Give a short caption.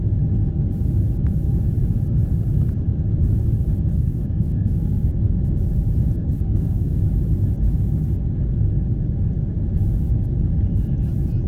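Boeing 777-300ER cabin during the takeoff roll: its GE90 engines at takeoff thrust and the wheels on the runway make a steady, loud, low rumble, with faint steady tones above it.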